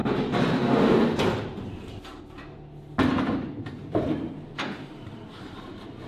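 A bare sheet-metal car door being handled and set down on a metal folding table: rattling and scraping of the panel, then a sharp clank a little over two and a half seconds in, followed by a few lighter knocks.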